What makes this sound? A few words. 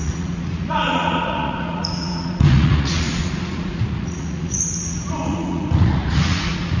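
ball kicks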